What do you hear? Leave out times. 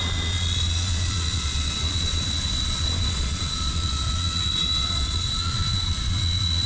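Eachine E129 micro RC helicopter in flight.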